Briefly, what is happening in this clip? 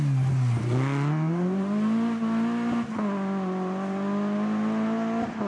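Renault Clio rally car's four-cylinder engine revving hard, its pitch climbing and dropping again and again through gear changes and lifts, with short sharp cracks at several of the shifts.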